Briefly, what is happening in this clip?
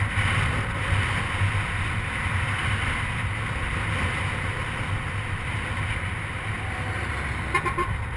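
Wind rushing over the microphone of a bicycle-mounted camera, with road rumble from the bike rolling on rough asphalt.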